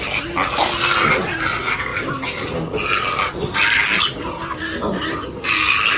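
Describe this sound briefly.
A group of piglets grunting and squealing.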